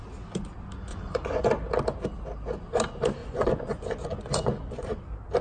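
Irregular light metallic clicks, taps and knocks of a car part being handled and pushed into place by hand at the firewall of the engine bay, beginning about half a second in.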